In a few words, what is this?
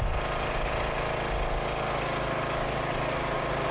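engine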